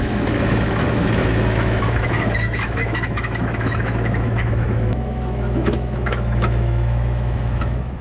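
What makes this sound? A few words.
excavator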